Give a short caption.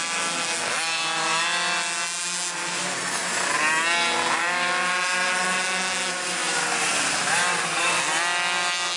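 A pack of liquid-cooled Chinese minimoto engines racing on a circuit, small two-strokes revving high. The pitch climbs as the bikes accelerate and drops as they pass, over and over, with a steady low hum underneath.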